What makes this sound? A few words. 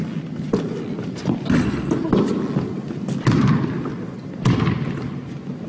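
basketball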